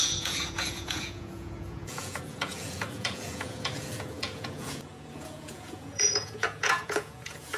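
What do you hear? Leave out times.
Steel gears, shafts and synchro parts of a ZF 16S 1820 truck gearbox clinking and knocking against each other and the casing as they are fitted by hand. Some strikes ring briefly, over a steady low hum.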